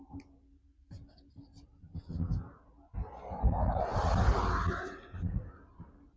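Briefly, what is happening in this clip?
A car passes close by.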